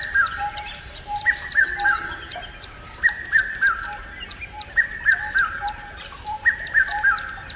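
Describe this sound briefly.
Birds calling.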